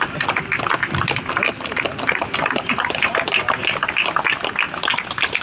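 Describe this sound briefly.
Many people clapping: a dense, irregular patter of hand claps that goes on steadily.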